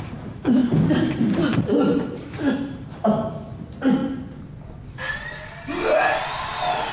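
A man's short vocal bursts without words, about one a second. From about four and a half seconds in, a whine joins that rises and then falls in pitch.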